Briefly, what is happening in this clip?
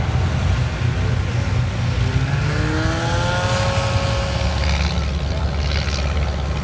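Aerolite 103 ultralight's engine and propeller running at a steady hum.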